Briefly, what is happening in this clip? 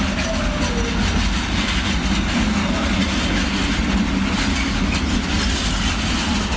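Container freight train passing: the wheels of the loaded flat wagons give a steady, unbroken rolling noise on the rails.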